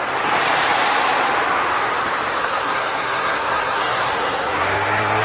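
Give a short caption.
Airbus A330's jet engines running as the airliner rolls along the runway: a steady rushing noise.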